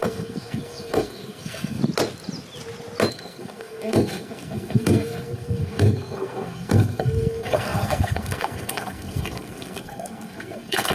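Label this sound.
meat preparation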